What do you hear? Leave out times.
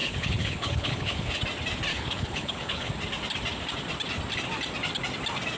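Birds chattering in rapid, dense clicking calls.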